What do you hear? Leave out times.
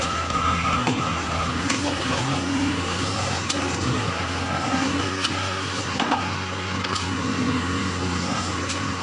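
JCB backhoe loader's diesel engine running steadily.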